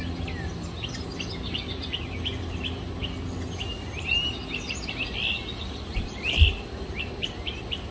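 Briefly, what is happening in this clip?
Birds chirping in the background, a busy run of short, quick chirps, over a steady low rumble.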